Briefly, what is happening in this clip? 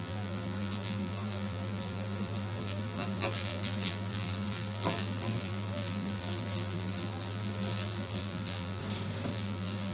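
Pork and onion frying in a pan with a steady sizzling hiss over a constant low hum.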